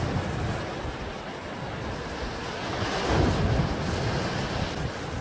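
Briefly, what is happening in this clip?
Rough sea surf surging and breaking over rocks, with strong wind buffeting the microphone as a low rumble.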